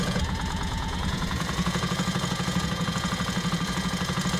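Sailrite Fabricator industrial compound-walking-foot sewing machine, driven by its Workhorse servo motor, stitching at high speed through a thick layered assembly with webbing on top: a rapid, even run of needle strokes.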